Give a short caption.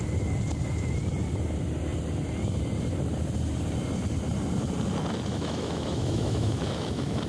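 Motorcycle running steadily at road speed with heavy wind buffeting on the microphone: a constant low engine rumble under a thin high whine that slowly wavers in pitch.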